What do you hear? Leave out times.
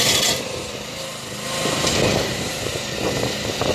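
The small engine of an AGROTK QH12 mini excavator runs steadily as the machine tracks across gravel with its dozer blade down, the tracks and blade scraping the gravel.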